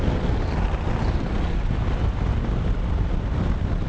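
Harley-Davidson Softail Heritage's V-twin running steadily at road speed under heavy wind rush over the microphone.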